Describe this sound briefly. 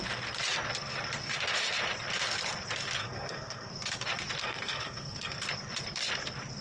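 Wet window-tint film being handled and slid against car-door glass by hand: irregular rustling and crinkling.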